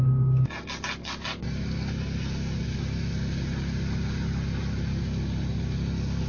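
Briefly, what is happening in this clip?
Steady hum of a boat cabin's air conditioner.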